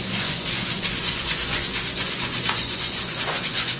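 Fingers scrubbing shampoo lather into short hair on the scalp: faint, soft, wet rubbing strokes in a fast, even rhythm.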